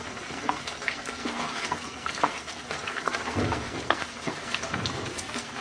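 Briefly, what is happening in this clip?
Pot of broken rice and vegetables boiling hard in water, a steady dense bubbling and spluttering, stirred now and then with a wooden spatula. A few soft low thumps come through it.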